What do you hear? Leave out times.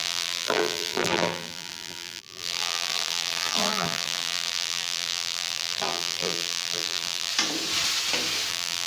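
Chicken pieces frying in hot oil in a steel kadai, a steady sizzle.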